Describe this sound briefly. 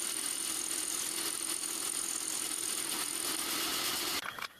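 Milling machine running, its cutter milling a slot in a brass block. The steady machining sound breaks off and changes level several times, with a thin high whine in one stretch.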